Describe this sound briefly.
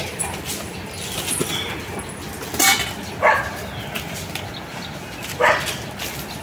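A dog barking a few times in short, sharp barks, spaced irregularly.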